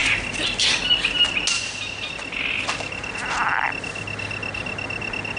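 Animal calls, as in a film's outdoor ambience: a steady, high-pitched trill under scattered sharp clicks and a few short rustles.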